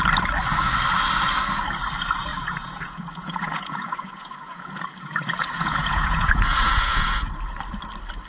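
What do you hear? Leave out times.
Scuba diver breathing through a regulator, heard underwater.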